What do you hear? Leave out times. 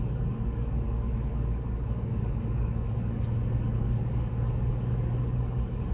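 1998 BMW M3's straight-six engine running under way with tyre and road noise, heard from inside the cabin.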